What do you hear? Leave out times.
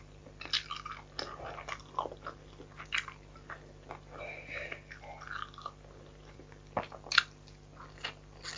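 Close-miked chewing and crunching of crispy fried fish, with many small crunches and mouth clicks scattered throughout.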